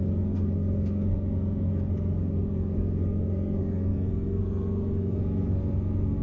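A camper van's engine running steadily under load as it climbs a steep, winding hill road, heard from inside the cab.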